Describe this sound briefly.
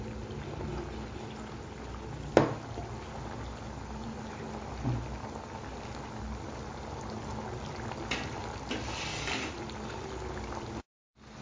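Batter-coated chicken pieces deep-frying in hot oil: a steady bubbling sizzle.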